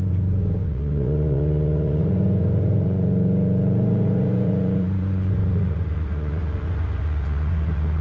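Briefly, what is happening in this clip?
Subaru WRX STI's turbocharged flat-four engine through a Remark axle-back exhaust, heard right at the tailpipes.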